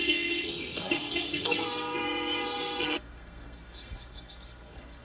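Several car horns honking at once in a traffic jam, long held blasts that overlap, cut off suddenly about two and a half seconds in. Faint short high chirps follow.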